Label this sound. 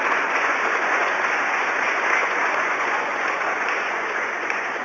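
applause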